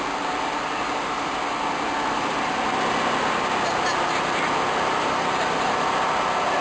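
Plastic film washing line running: motor-driven paddle shafts in a washing tank turn wet shredded plastic film through water, making a steady machinery noise. It grows slightly louder about two and a half seconds in.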